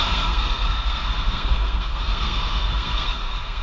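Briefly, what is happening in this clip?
Wind buffeting the microphone and tyre noise from an e-bike riding along a paved road, with a steady low rumble.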